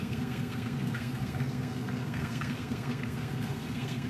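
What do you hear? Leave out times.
Pieces of fish fillet sizzling as they fry in oil in a pan, with light clicks from the utensils turning them. The steady hum of a kitchen range hood fan runs underneath.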